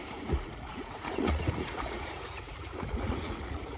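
Water splashing and sloshing as swimmers plunge and move about in a canal, with a couple of low thuds in the first two seconds.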